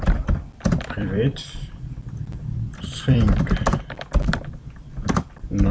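Computer keyboard being typed on: irregular runs of keystroke clicks. Two short bits of voice come in between, about a second and a half and three seconds in.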